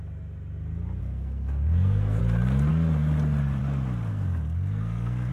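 Jeep Wrangler Unlimited's engine revving under load as it crawls over rocks. The revs climb about one and a half seconds in, ease off briefly past the middle, then rise again and hold.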